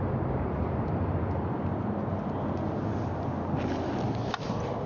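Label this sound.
ambient noise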